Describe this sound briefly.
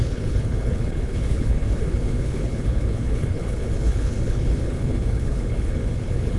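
Steady low rumble of room background noise, unchanging throughout.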